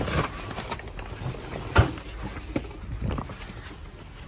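Tent canvas rustling as a flap is pushed aside, with scattered handling knocks and one sharp thump about two seconds in.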